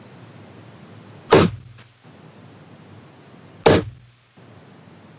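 Two steel-tip darts striking a bristle dartboard, about two and a half seconds apart, each a single sharp thunk.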